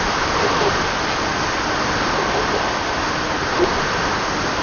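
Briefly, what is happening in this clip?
Steady rush of wind over an RC airplane's onboard camera microphone, mixed with the constant whine of the plane's motor and propeller in flight.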